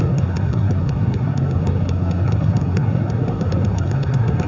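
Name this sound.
boat engine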